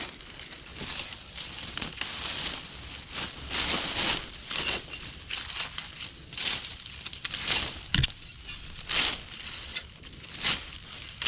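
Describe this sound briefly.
Dry leaf litter and twigs rustling and crunching in irregular bursts, some louder than others, as they are trodden and pushed aside on the forest floor.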